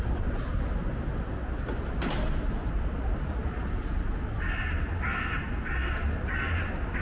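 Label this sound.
crow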